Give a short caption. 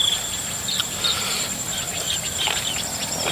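Field crickets chirping.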